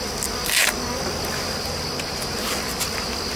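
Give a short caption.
Steady high insect buzz of bees flying around the hives.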